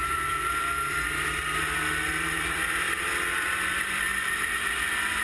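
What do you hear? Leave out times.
Westfield race car's engine running hard at racing speed, heard from the open cockpit over a steady rush of noise. The engine pitch climbs and drops again and again through gear changes and corners.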